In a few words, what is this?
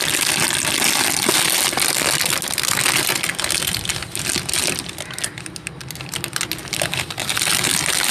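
plastic packaging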